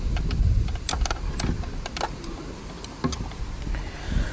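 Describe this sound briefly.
Handling noise from weighing a carp: scattered light clicks and knocks from the landing net and a dial spring scale being handled, over a low rumble.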